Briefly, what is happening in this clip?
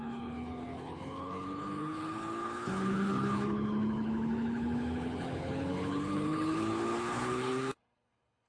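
Loud siren-like wailing.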